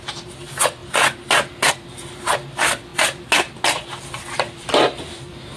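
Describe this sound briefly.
A tarot deck being shuffled by hand.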